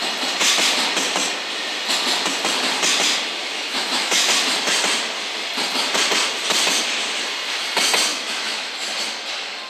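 Container flatcars of a freight train rolling past, with a repeating clatter of wheels over the rail joints. The sound eases off near the end as the last wagon goes by.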